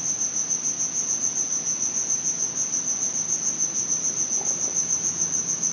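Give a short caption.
Cricket chirping.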